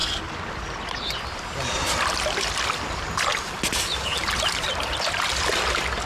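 Steady rush of river water with several short knocks and rustles from handling a freshly landed trout to measure it.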